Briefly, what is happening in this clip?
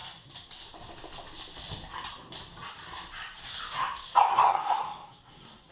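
Bullmastiff and English bulldog play-fighting.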